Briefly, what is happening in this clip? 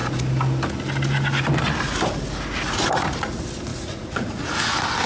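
Paper pages of a booklet being turned and handled: irregular rustles and swishes.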